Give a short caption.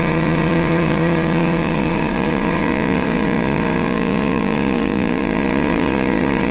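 Tracked ATV's engine running steadily under way, its pitch shifting a little with the throttle.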